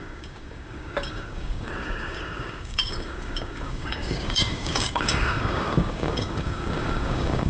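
Scattered light metallic clinks and ticks of a nut and metal ball chain knocking against the inside of a motorcycle handlebar tube as they are dropped and worked down through it, a few sharper clinks about halfway through.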